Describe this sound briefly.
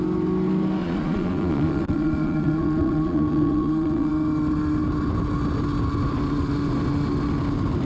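Open-wheel race car's engine heard from on board while lapping at speed.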